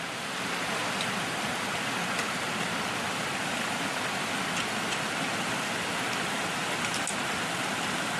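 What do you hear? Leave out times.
Steady rush of a mountain stream running over rocks, with a few sharp clicks on top.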